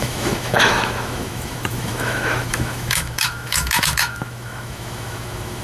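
A ceiling fan's low, steady motor hum, with a quick run of about six sharp clicks a little after three seconds in.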